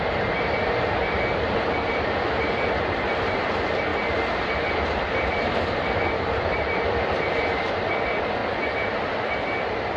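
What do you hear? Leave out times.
Steady jet airliner engine noise at an airport, with a short high beep repeating at even intervals throughout.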